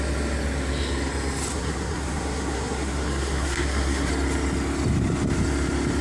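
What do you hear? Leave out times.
Metra MP36 diesel locomotive of a standing commuter train idling, a steady low rumble with an even hum.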